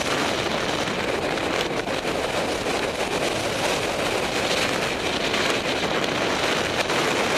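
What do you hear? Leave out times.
Mountain bike rolling fast down a rocky trail: tyres crunching over loose stones and gravel with frequent knocks and rattles from the bike, under steady wind buffeting the bike-mounted camera's microphone.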